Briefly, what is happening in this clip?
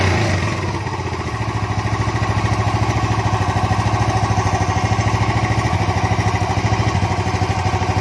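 Bored-up Honda Grand's single-cylinder four-stroke engine, fitted with a reworked camshaft, idling.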